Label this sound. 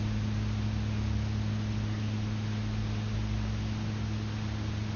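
machine hum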